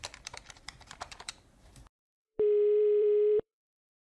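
Buttons of a push-button telephone clicking rapidly as a number is dialled, then after a short pause a single steady telephone tone lasting about a second: the ringing tone of the call going through.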